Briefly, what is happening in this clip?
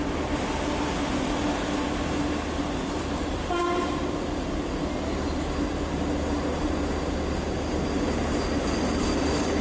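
Vande Bharat Express electric trainset rolling along a station platform.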